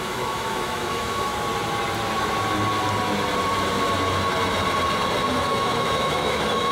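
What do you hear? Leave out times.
NS Sprinter Lighttrain (SLT) electric multiple unit pulling into the platform, growing louder as it nears. Its electric drive whines in several tones that glide slowly down in pitch as the train slows, over a steady high hum.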